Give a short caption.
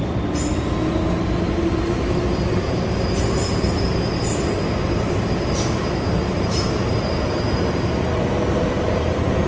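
MTR M-Train subway car running, heard from inside the car.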